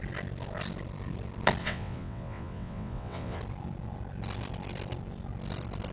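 Small hobby micro servos whirring faintly in short bursts of about half a second, several in a row, as they turn to follow the tilt of the MPU6050 sensor board. Two sharp clicks come just before the bursts begin.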